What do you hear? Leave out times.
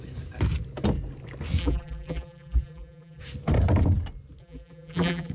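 Knocks and thumps of gear shifting about in a small fishing boat, about half a dozen.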